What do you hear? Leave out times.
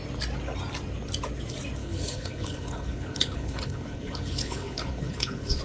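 Two people chewing and biting into meat curry and rice eaten by hand. Many small, sharp mouth clicks are scattered irregularly throughout.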